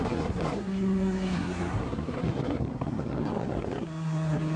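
50 hp Johnson outboard motor running steadily as the speedboat is under way, with wind buffeting the microphone. The engine note drops a little about four seconds in.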